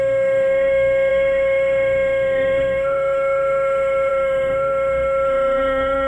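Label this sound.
singing voice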